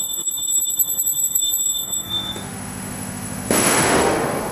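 A high-pitched bell ringing with rapid, even strikes, stopping after about two and a half seconds. About four seconds in, a single loud firecracker bang sounds and fades quickly.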